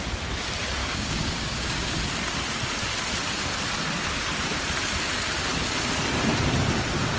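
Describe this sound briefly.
Heavy rain falling on pavement and surfaces.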